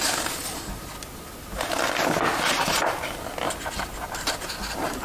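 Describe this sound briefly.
Pages of a paper instruction booklet being turned and handled by hand: soft, intermittent paper rustling with a few sharper swishes as pages flip over.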